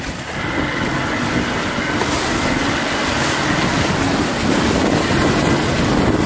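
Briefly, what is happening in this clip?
Wind buffeting the microphone over the rush of choppy water.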